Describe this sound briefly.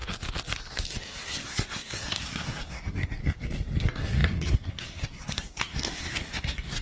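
Thin disposable gloves on both hands rubbing and crinkling together in fast, constant movements close to a microphone, with a low rumble under the crackle.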